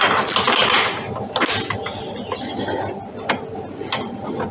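Small metallic clicks and taps from a locking pin being worked into the hinge joint of a metal rescue stretcher: a quick run of clicks in the first second, then a few scattered ones.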